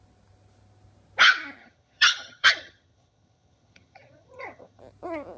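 Norfolk Terrier puppy barking at a hairbrush: three sharp, loud yappy barks in quick succession about one and a half seconds in, then a few softer yelps that fall in pitch near the end.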